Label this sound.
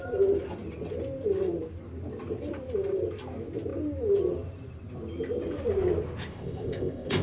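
pigeon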